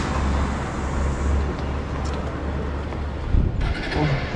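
Motorcycle engine idling at a standstill, a steady low hum, with road traffic noise around it. The sound shifts about three and a half seconds in.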